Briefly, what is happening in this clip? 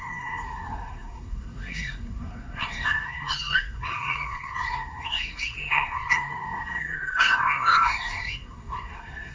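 A pet crying: a run of high, drawn-out whining cries, most sliding down in pitch, with short sharp chirps between them.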